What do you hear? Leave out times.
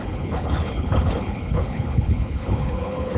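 Electric city tram passing close by on street track.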